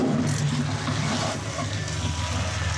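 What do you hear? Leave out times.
Spatula stirring and turning cooked rice in a nonstick pan, with a faint sizzle and a steady low hum underneath.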